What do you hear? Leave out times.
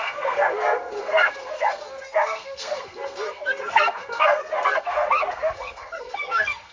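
Several dogs barking and yipping at once in a dense, overlapping chorus.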